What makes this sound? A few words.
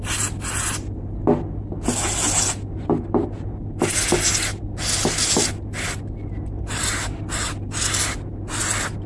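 spray can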